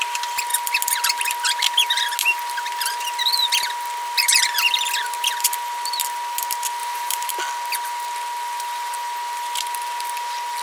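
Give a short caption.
Light clicks and taps of tableware at a small meal, over a steady high-pitched whine.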